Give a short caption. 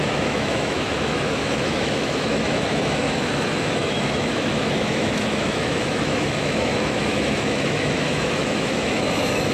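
Steady rushing ambient noise of an airport terminal concourse, with no single sound standing out.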